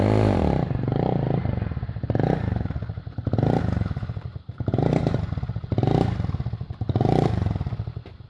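Motorcycle engine revved again and again: about seven throttle blips, one every second or so, each rising and falling in pitch, dying away near the end.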